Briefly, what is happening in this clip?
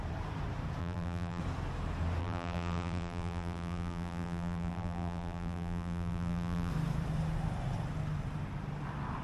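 City street traffic.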